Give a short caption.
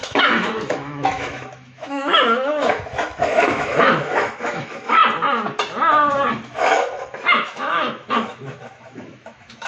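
Rottweiler puppy barking, yipping and whimpering in repeated outbursts as it paws at an upside-down stainless steel plate it cannot turn over. The calls are those of a frustrated, angry pup, with a few knocks from the metal plate on the tile floor.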